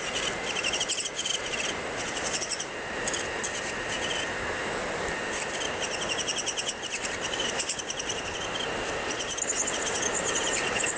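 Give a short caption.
Electric nail drill (e-file) running, its bit grinding gel off a fingernail: a steady high whine with a scratchy filing noise that flickers as the bit is worked over the nail.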